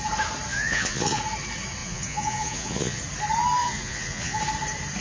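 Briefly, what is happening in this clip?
A bird calling over and over.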